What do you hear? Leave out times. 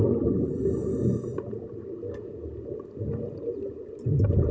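Breathing through a scuba regulator in air.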